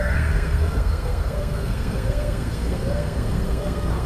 Fundación El Boga. Mompós, Bolívar, Colombia - El patio de El Boga
En la tarde, desde una hamaca en el patio colonial, se escuchan los pájaros y los sonidos distantes de carros y música.